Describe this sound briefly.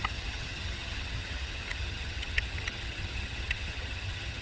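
A brook rushing over rock ledges in small cascades: a steady hiss of water, with low wind rumble on the microphone.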